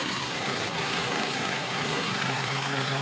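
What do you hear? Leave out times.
Heavy engines running.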